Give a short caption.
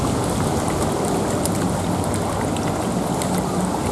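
Pool water trickling and lapping over a steady low rush, with faint small splashes as a Humboldt penguin paddles at the surface.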